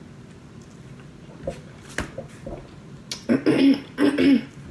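A person coughing twice in quick succession, two short rough bursts about half a second apart, after a few faint clicks.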